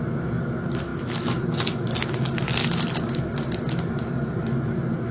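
Small resealable plastic bag with an enamel pin inside, crinkling as it is handled: a run of quick crackles from about a second in until past the middle, over a low steady hum.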